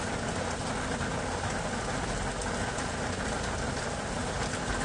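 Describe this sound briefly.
Fish head curry simmering in a pan on a gas hob, a steady bubbling noise throughout.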